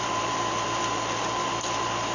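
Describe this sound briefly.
Steady mechanical hum of a running appliance with a constant high whine over it, unchanging throughout.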